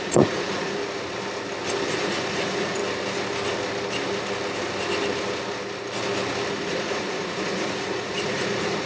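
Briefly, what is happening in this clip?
Handling noises as he moves with the blanket.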